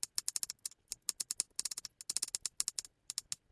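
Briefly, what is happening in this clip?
Knife slicing celery stalks on an acacia end-grain wood cutting board.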